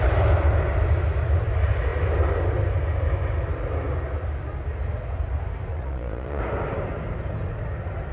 The track was recorded at one of the last visits of a soviet Tupolev TU-154M to Prague-Ruzyne airport. The plane was owned by Slovakia Government at that time. By Dec 31, 2017 the aircraft, which was the last active Tupolev TU-154 in EU at all, has been retired. After that the plane was not wrecked luckily, but went to aviation museum of Kosice, Slovakia :-) For recording I used a Canon EOS 6D with a mounted Sennheiser MK-400 (mono) mic.